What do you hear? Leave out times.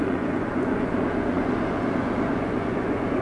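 Southern Pacific diesel pusher locomotives shoving a freight train up a steep mountain grade, their engines working under load in a loud, steady drone.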